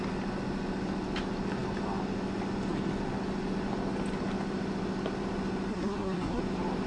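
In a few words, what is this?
electric locomotive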